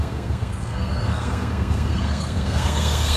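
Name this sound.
RC car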